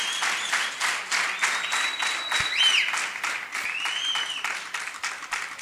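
Audience applauding, dense rapid clapping with a few high drawn-out tones above it, tapering off and fading out near the end.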